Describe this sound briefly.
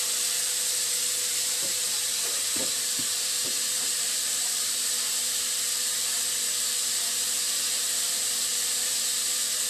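Chunks of beef searing in a pot over a gas flame: a steady sizzling hiss.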